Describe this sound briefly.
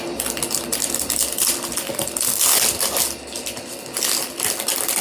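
Foil wrapper of a Topps Chrome baseball card pack crinkling in irregular bursts as it is torn open and handled by hand.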